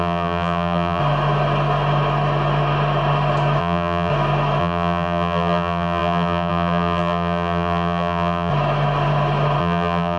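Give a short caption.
CO2 laser engraving and cutting machine running: a steady mechanical hum with a strong low drone, with a few faint high ticks scattered through it.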